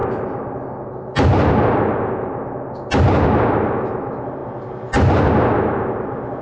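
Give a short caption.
Glock 21 Gen 4 .45 ACP pistol fired in slow, deliberate single shots, each shot ringing with a long echo in the enclosed indoor range.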